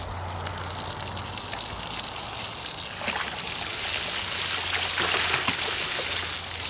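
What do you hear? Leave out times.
Water from a garden hose running and trickling into a plastic bucket of red clay dirt, with sloshing as the muddy wash water is poured off from one bucket into another: clay being washed out of classified gravel before it goes through a sluice.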